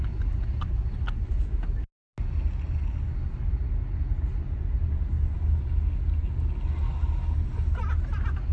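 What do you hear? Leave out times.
Steady low rumble of a bus on the move, heard from inside the cabin, with a few faint clicks and rustles.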